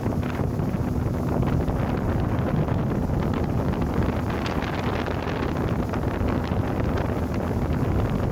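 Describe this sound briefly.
Loud, steady wind noise buffeting the microphone of a motorboat under way at speed, with the boat's motor running beneath it.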